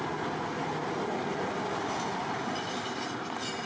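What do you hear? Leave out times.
Hammer blows on a red-hot steel blade on a post anvil, struck through a handled top tool held on the blade.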